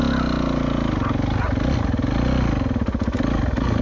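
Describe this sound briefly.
Dirt bike engine running under load as it is ridden along a dirt track, its pitch repeatedly rising and falling with the throttle.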